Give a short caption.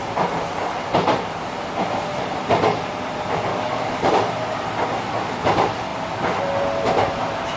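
Enshu Railway electric train set 2007F running along the elevated line, heard from inside the front car: a steady rumble of the train under way.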